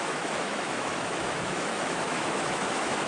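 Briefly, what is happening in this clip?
Small rocky creek flowing: a steady rush of water.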